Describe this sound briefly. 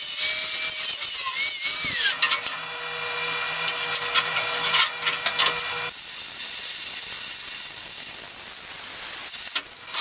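Plasma cutter cutting 1/8-inch steel plate: a steady hiss with a wavering high whine, strongest in two long stretches with a quieter spell between.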